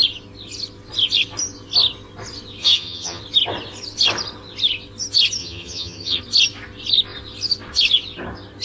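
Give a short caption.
Several Eurasian tree sparrows chirping.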